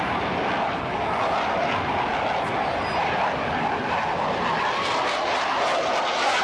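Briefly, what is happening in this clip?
McDonnell Douglas F/A-18 Hornet twin-engine jet flying a display pass: loud, steady jet engine noise that rises and falls slowly as the aircraft moves.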